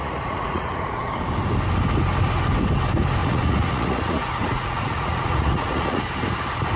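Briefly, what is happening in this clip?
Diesel semi truck engine running, a steady low rumble that swells and eases.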